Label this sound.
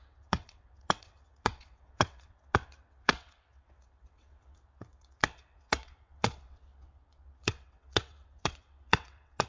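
hatchet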